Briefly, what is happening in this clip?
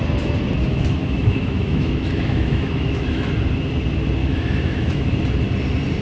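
Steady low rumble of a moving NS passenger train, heard from inside the carriage: running gear and wheels on the rails.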